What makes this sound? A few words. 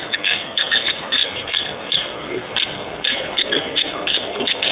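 animal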